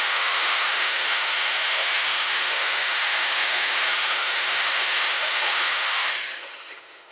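Electric chainsaw cutting into a block of ice: a loud, steady hiss of chain and flying ice chips over the motor's hum. It stops about six seconds in and dies away quickly.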